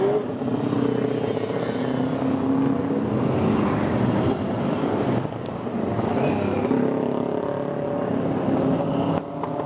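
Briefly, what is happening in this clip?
A stream of classic and modern motorcycles riding past one after another, their engines revving and changing pitch up and down as each goes by.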